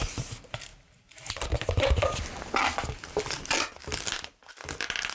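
Long latex modelling balloon squeaking and rubbing as it is twisted by hand into a small bubble, in several irregular bursts with brief pauses.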